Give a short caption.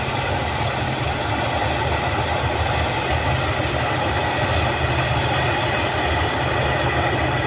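New Holland 8060 combine harvester running at work while harvesting rice.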